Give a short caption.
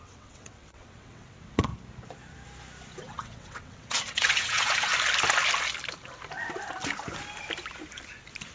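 Hands washing spring onions in a stainless steel bowl of water: water splashing and sloshing in short bursts.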